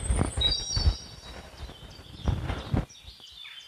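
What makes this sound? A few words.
birds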